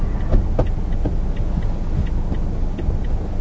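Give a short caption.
Low engine and cabin rumble of a car idling at a standstill.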